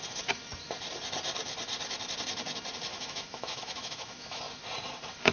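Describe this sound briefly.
Pencil scratching on paper in continuous shading strokes, faint.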